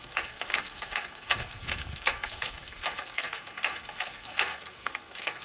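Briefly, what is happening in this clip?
Ratchet wrench clicking in quick, irregular runs as it works a spark plug out of its well in the cylinder head.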